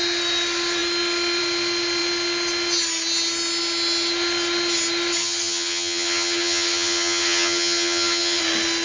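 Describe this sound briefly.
High-speed rotary grinder with an abrasive bit running with a steady whine.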